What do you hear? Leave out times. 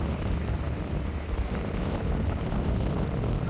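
Wind buffeting the microphone on the open top deck of a moving double-decker bus, over the bus's low rumble and passing traffic.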